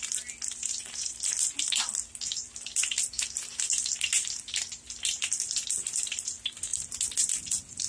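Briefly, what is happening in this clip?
Chicken legs sizzling in olive oil in sheet pans on a gas grill.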